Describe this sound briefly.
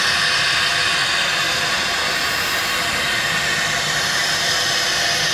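Peckett 0-4-0 tank steam locomotive drawing slowly closer, with a steady hiss of steam that grows louder as it nears.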